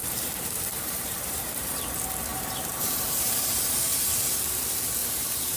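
Marinated chicken breasts sizzling on hot gas-grill grates, a steady hiss as pieces are laid down, over a low steady rumble.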